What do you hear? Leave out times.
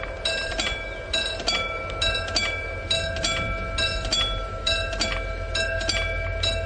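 Level-crossing warning bell dinging in a fast, even rhythm while a Mugunghwa-ho passenger train hauled by a Korail diesel locomotive passes.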